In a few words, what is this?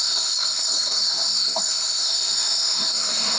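insects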